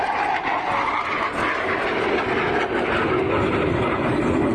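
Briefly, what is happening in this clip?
Jet engine noise from a formation of Surya Kiran team BAE Hawk jets flying overhead.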